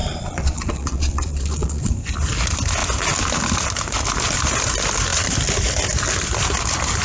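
Gravel and stream-bed dirt rattling and scraping in a green plastic gold-prospecting sieve as it is shaken to sift out the concentrate. There is a dense crackle of small stones that thickens about two seconds in.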